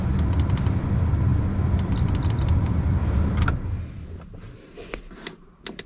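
A steady low hum in the pickup's cab, with three short high beeps about two seconds in, cuts off about three and a half seconds in. Scattered light clicks and taps follow as the dash controls and air gauge are handled. The helper-bag air compressor is not running.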